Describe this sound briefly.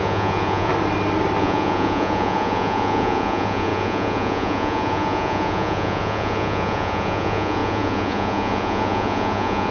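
1989 Gillig transit bus's Detroit Diesel 6V92 two-stroke V6 diesel idling steadily.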